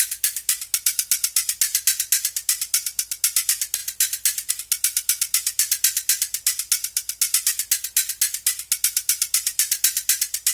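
Rapid, even mechanical clicking, about seven clicks a second, like a ratchet or fast ticking.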